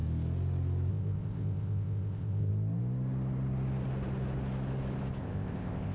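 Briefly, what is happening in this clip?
Sea-Doo personal watercraft running at speed, its engine note over the rush of spray, with wind on the microphone. The engine pitch falls and climbs again several times as the throttle changes.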